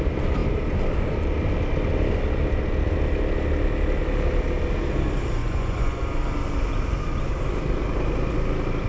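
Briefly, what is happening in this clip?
A 300 cc scooter engine running at a steady cruise, under heavy wind rush on the microphone.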